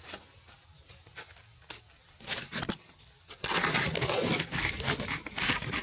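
Dry rustling and crackling, like leaves and fur being disturbed as macaques move. A few faint clicks at first, a short crackle about two and a half seconds in, then loud, continuous rustling from about three and a half seconds in.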